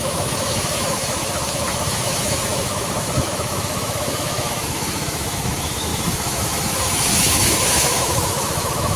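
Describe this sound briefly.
Street traffic driving through floodwater: scooter, motorcycle and car engines running, with a steady hiss of tyres and water.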